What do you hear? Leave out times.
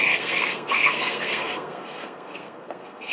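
The hobby servos of a 3D-printed delta robot whine in short, quick bursts as the arms jerk about, each burst wavering up and down in pitch.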